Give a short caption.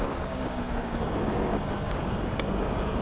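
Motorcycle engine under way, its pitch climbing and falling as the throttle is worked, with sudden drops at gear changes several times, under steady wind noise on the mic.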